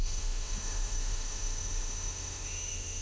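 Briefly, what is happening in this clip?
Belt grinder running with a forged carbon-steel knife blade held against the abrasive belt: a steady grinding hiss over a low hum.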